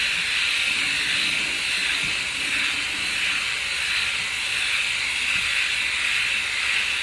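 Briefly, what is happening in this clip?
Flawless Legs battery electric shaver running steadily with a high, hissy whir as it is moved in circles over leg hair, the sound rising and dipping slightly with the motion.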